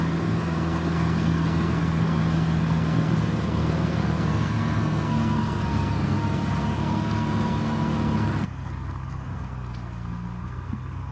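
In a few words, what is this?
tractor engine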